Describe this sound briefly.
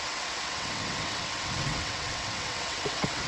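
Steady hiss with a faint electrical hum from an open audio line.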